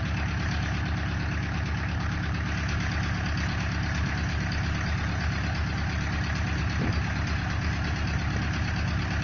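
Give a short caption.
Engine of a home-built helicopter running steadily at a constant low speed, with an even, rapid firing pulse.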